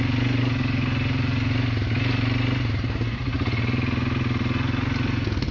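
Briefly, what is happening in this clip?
ATV engine running while riding, its pitch shifting up and down with the throttle.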